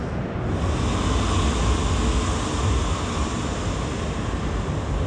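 Steady rushing noise with a deep rumble underneath, loud and unbroken, growing slightly brighter in the middle.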